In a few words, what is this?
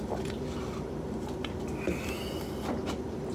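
table knocks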